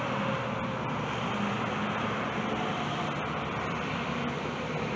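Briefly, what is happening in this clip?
Street traffic: motor vehicles driving on the road, with engine hum that rises and falls in pitch.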